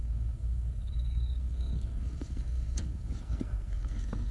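Steady low outdoor rumble, with a short high pulsing trill about a second in and a few soft clicks and handling noises in the second half.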